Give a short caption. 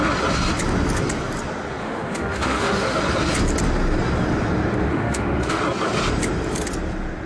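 Ford Fiesta Mk6 1.4 engine turned over by its newly fitted starter motor and running, the sound swelling and easing a few times. Keys jangle at the ignition.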